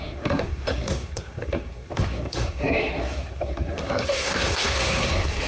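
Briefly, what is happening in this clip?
Scattered light clicks, taps and small knocks of parts being handled.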